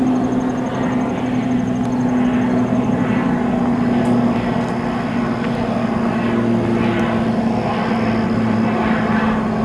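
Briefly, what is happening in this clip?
A steady low engine drone.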